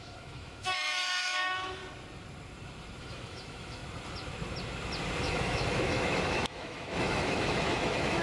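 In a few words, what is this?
train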